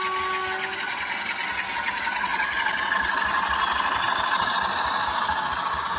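DCC sound-decoder diesel locomotive on an OO gauge model railway, heard through its small onboard speaker. The low note of its two-tone horn ends about half a second in, then its engine sound grows steadily louder as the locomotive draws near, until it cuts off suddenly at the end.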